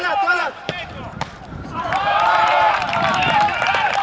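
Several men shouting over one another during open play on a football pitch, the calls growing louder and denser from about halfway in. A sharp thud of a football being kicked comes about a second in.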